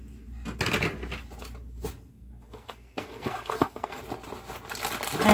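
A cardboard Lego set box being handled and its plastic parts bags rustled: scattered light crinkles and taps. Near the end a woman's voice holds one long, steady note, louder than the rustling.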